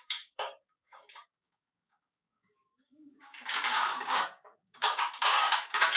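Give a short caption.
Water splashing and sloshing as a hand scoops it from a ceramic squat toilet pan with a glass. It comes in irregular bursts.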